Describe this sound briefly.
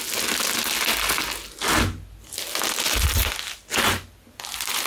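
Floam, slime packed with tiny foam beads, squeezed and pressed by hand.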